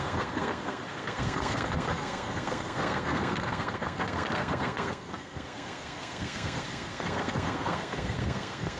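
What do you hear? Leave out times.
Strong gusting wind buffeting the microphone.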